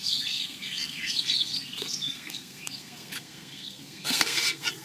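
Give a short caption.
Shrimp frying in spiced oil in an aluminium pot, sizzling steadily.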